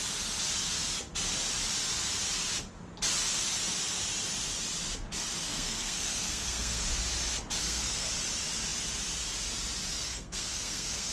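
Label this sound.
spray gun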